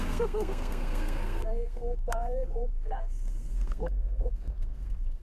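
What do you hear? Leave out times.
Car running up a rough dirt road, heard from inside the cabin: a steady low rumble of engine and tyres.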